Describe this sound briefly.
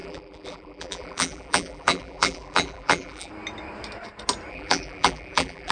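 Hammer striking a metal pin against the stator inside an antique Westinghouse table fan's motor housing, held in a vise, to drive the stator out.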